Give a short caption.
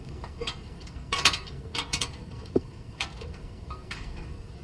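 Irregular metallic clinks and clicks of a socket wrench and fittings as bolts are fitted and tightened on a catback exhaust under the car.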